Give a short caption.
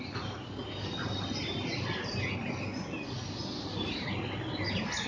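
Black drongos calling: a busy run of short whistled and harsh notes, some sliding up or down in pitch, over a low steady hum.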